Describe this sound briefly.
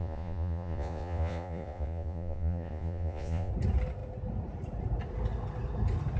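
Steady low engine and road rumble inside a truck's cab at highway speed.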